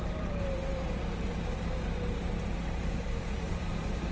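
Off-road 4x4's engine running steadily at low revs, with a thin whine that slides down in pitch at the start and then holds steady.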